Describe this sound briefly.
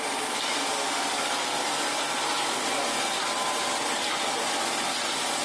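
Solna 125 sheet-fed offset printing press running at a steady pace: a constant mechanical running noise with several steady hum tones and faint scattered ticks.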